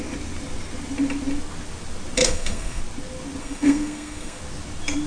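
Clicks and taps of a homemade tool tightening the lower coordinator rod inside an Epiphone 250 banjo's pot, with short low ringing from the banjo as it is handled. Two clicks stand out, one about halfway and one near the end.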